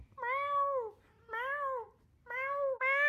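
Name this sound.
cat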